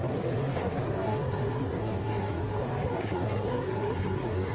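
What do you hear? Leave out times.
A steady, unchanging low mechanical drone, like a running engine, with people's voices faintly over it.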